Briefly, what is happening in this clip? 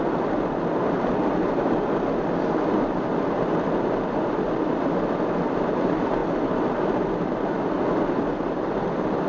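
Steady engine and tyre road noise of a car driving at speed, heard from inside the cabin.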